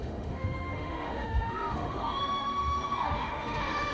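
Audience cheering and shouting, many high voices overlapping and growing louder after the first second.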